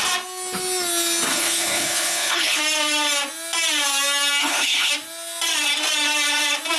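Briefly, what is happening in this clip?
Dnipro-M MG-12 12 V cordless rotary tool starting up and drilling into a plastic car grille. Its high steady motor whine sags slightly in pitch and dips in loudness a few times as the bit bites into the plastic.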